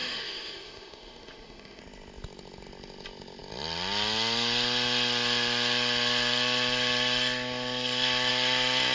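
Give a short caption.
Gas-powered ice auger engine dropping to idle.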